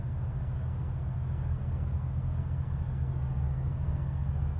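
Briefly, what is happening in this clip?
Alexander Dennis Enviro 400 MMC double-decker bus driving along, heard from on board: a steady low engine drone with road noise, the engine note shifting a few times as the bus changes speed.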